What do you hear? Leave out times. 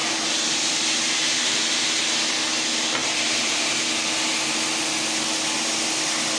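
Stone polishing machine running steadily, its spinning abrasive head grinding over a wet black stone slab: an even hiss with a steady hum underneath.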